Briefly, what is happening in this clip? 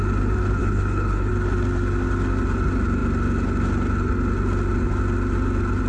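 2012 Yamaha 950 cruiser's V-twin engine running steadily at cruising speed, mixed with wind and road noise, heard from low on the bike beside the engine. The engine's pitch shifts slightly now and then with small throttle changes.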